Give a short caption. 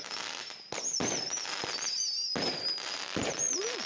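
Fireworks going off: a dozen or so sharp bangs and crackles from bursting shells in quick, uneven succession. A thin, wavering high whistle runs underneath, slowly falling in pitch.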